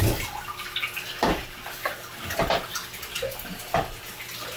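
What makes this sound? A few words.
shower head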